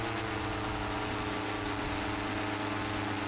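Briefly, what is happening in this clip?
Paramotor engine and propeller running steadily in flight.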